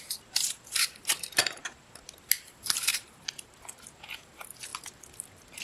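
A garlic press crushing garlic cloves into a ceramic bowl, then a spoon stirring thick gochujang-and-chili-flake seasoning paste: irregular clicks, scrapes and squishes of the spoon against the bowl, busier in the first half and lighter later.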